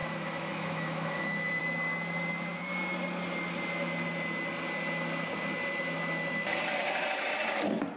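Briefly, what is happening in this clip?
Woodshop power tools running in short takes.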